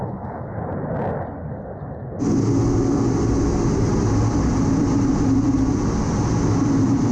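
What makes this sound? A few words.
jet aircraft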